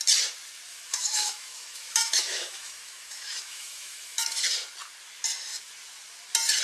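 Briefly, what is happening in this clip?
Fish head pieces sizzling in oil in a round metal pan, with a metal spatula scraping and stirring against the pan.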